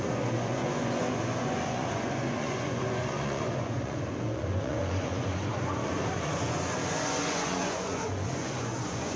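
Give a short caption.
Dirt late model race cars running laps on a dirt oval, their V8 engines loud and continuous, the engine note rising and falling as cars pass.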